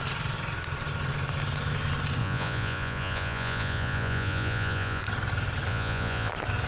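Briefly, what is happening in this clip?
Plastic trigger spray bottle squirting water in short hissing sprays: a quick run of about five.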